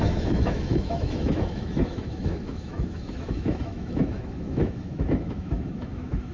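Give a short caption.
Steam-hauled passenger train rolling past and away.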